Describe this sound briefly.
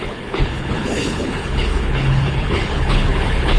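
CrossCountry Class 221 Voyager diesel multiple unit pulling out.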